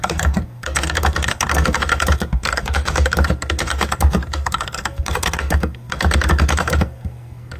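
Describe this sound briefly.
Fast, continuous typing on a Fantech MaxPro MK853 full-size mechanical keyboard with red linear switches.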